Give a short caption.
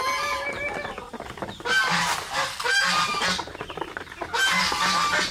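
Domestic geese honking in many short, repeated calls among a feeding flock of chickens and ducks.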